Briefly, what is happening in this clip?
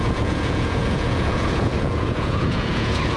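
Go-kart engine running hard, heard from on board the kart, its pitch rising and falling as the driver accelerates and lifts through the corners.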